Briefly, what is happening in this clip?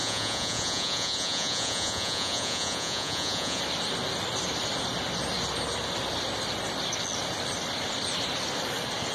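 A huge flock of small birds calling all at once from power lines, a dense, steady, high-pitched din of countless overlapping calls.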